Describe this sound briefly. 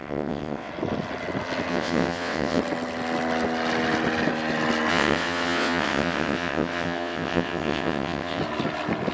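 Wind buffeting the microphone throughout.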